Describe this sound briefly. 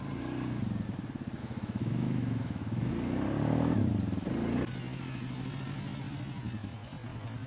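ATV (quad bike) engine running under the rider's throttle, its pitch rising and falling as it is revved.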